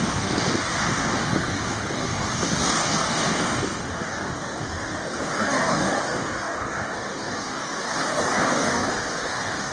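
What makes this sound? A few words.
ocean waves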